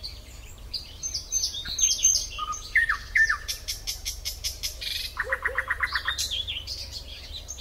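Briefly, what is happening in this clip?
Dawn chorus of many songbirds singing and chirping over one another.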